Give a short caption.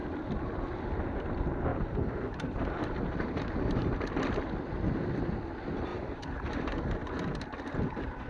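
Wind rushing over the microphone of a mountain biker's camera on a fast dirt-trail descent, mixed with tyre noise on loose dirt and frequent clicks and rattles from the bike.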